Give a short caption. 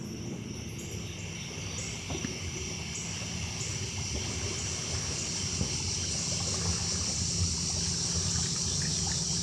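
Dusk insect chorus.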